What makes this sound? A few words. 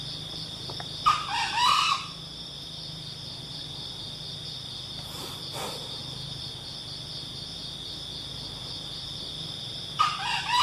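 junglefowl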